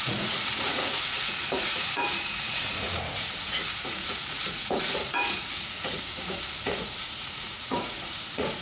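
Onion-tomato masala frying and sizzling in a pan while a wooden spatula stirs it, scraping and knocking against the pan about eight times.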